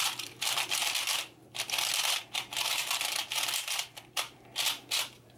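Ghost Hand Phoenix 3x3 speed cube being turned fast on its first turns out of the box: its plastic layers click and clatter in several rapid bursts, with short pauses between them. The cube turns very loose.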